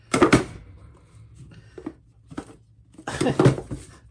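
Handling noise of a cardboard box being turned over in the hands: two loud scuffing rustles, one just after the start and one about three seconds in, with a few light taps between.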